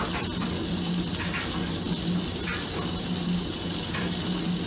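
Beef-and-leek pancakes frying in oil in a pan: a steady sizzle with a few faint crackles, over a low steady hum.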